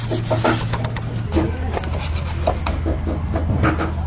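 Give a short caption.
Hand work on a wooden sewing machine base box: rubbing and scraping as the yellow coating is worked by hand, with scattered sharp knocks and clicks, over a steady low hum.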